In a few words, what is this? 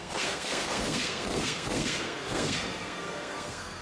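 gunshots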